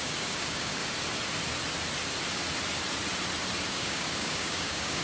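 Steady rush of spraying and falling water from an indoor water park's jets and slides, an even hiss with no single splash standing out.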